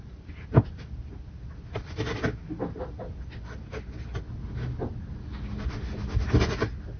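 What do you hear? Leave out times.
Slices of soft white bread being handled and their crusts cut off with a knife on a plastic cutting board: soft scraping and rustling with irregular taps and knocks of bread and blade on the board.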